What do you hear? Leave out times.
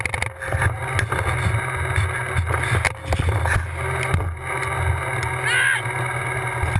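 Paintball markers firing in sharp pops, scattered and sometimes in quick strings, over a steady low rumble picked up by the marker-mounted camera.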